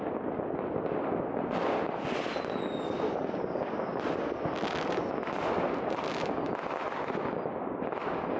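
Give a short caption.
Many firecrackers and rockets going off across a city at once, heard from a distance as a continuous crackling din.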